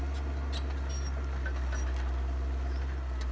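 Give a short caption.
Komatsu D61 crawler bulldozer's diesel engine running steadily under load as it pushes soil, with scattered clanks and rattles.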